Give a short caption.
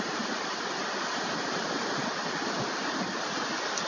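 Steady rushing hiss of river water flowing over a shallow riverbed.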